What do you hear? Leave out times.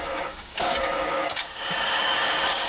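Smart Industries claw machine's crane mechanism running: a quick string of clicks with motor whirring.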